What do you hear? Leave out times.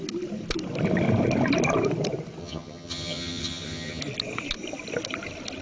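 Underwater bubbling and gurgling.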